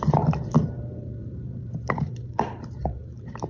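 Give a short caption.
Bluetick coonhound gnawing a hard chew held between its paws: irregular crunching and scraping of teeth on the chew, with a couple of much sharper cracks.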